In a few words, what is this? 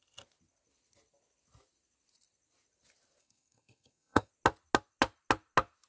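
knife chopping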